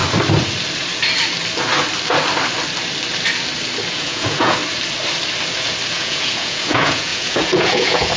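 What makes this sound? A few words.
frying pan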